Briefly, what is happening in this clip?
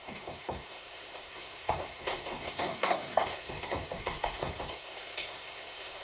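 Mince frying in a wok, a faint steady sizzle.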